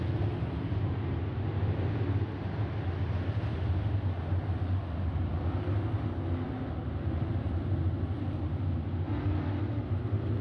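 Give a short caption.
A pack of dirt-track modified race cars circling the oval, their engines running steadily, loud, with a slightly wavering pitch.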